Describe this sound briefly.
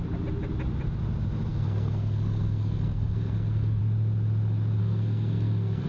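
Ford F-150 pickup truck coming down a gravel driveway.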